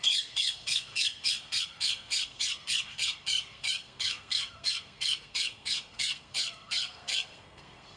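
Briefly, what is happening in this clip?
Parakeets squawking in bouts of fast, harsh repeated calls.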